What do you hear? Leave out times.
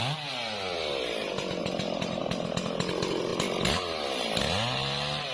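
Stihl MS440 two-stroke chainsaw bucking a felled log, revving up and dropping back again and again, its engine pitch rising and falling with each cut.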